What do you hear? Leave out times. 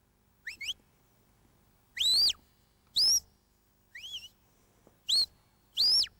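A sheepdog handler's whistle commands to his working dog.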